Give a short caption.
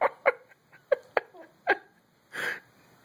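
Short breathy vocal sounds.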